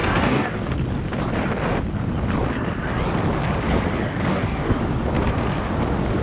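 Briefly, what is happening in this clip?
Wind buffeting the microphone of a moving GoPro Hero 7 Black action camera: a loud, steady, rough rumble with no break.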